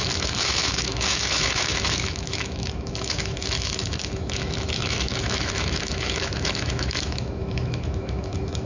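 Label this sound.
plastic bag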